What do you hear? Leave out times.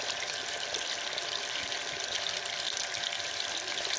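Water trickling and running steadily out of a small pond, a continuous fine crackling hiss.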